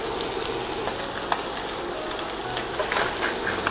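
Pork brains frying in butter in a hot skillet: a steady sizzle with scattered small pops and crackles.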